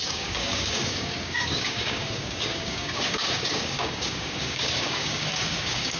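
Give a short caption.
Bar ambience: scattered clinks and knocks of glasses and dishes over a low steady hum.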